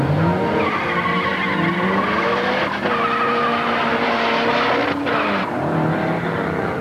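Car engine revving up hard over about two seconds and holding high revs while the tyres squeal, then the revs drop away about five and a half seconds in.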